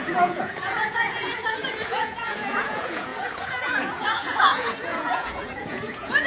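Several people talking and calling out at once, overlapping indistinct voices.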